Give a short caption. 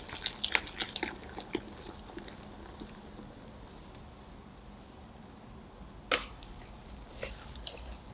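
Wire whisk stirring thick cocoa cookie batter in a glass bowl.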